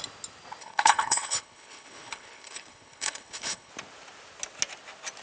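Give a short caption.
A metal wrench clinking and clicking against bolts and brackets.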